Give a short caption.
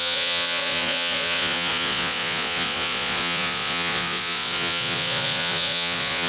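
Homemade electric lawn mower built from an angle grinder, spinning its nylon trimmer line through grass.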